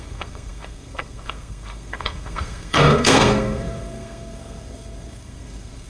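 Light metallic ticks from the ratchet wrench and cam bearing installer tool, then two metal knocks about half a second apart near the middle. The second knock rings on for a couple of seconds with a clear metallic tone.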